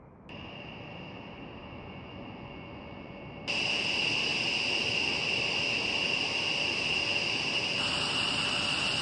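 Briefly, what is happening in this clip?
Jet engines of a B-1B Lancer running on the ground: a steady high-pitched turbine whine over a broad rush of jet noise.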